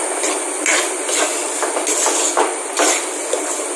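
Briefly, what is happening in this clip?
Several sharp clicks and knocks of a utensil against a cooking pan, over a steady hiss.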